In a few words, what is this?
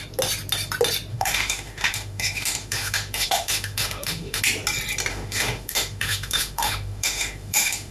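spoon stirring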